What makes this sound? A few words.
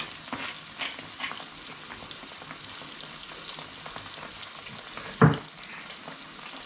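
frying pan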